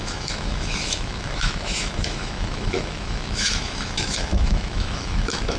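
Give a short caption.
Origami paper rustling and crinkling as a crane is folded and its creases pressed, in short crisp crackles scattered irregularly.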